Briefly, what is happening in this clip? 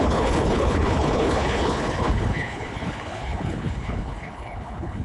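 Great Western Railway passenger train passing at speed close by.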